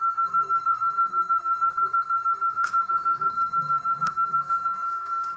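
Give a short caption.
Honeywell Vista 20P alarm system sounding.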